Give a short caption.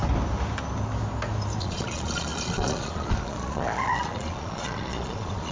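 Filtered moonshine poured from a plastic pitcher water filter into a glass mason jar, a thin stream trickling and splashing into the jar.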